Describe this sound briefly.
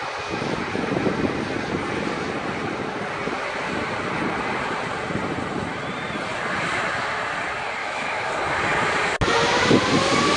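Jet airliner engines throughout.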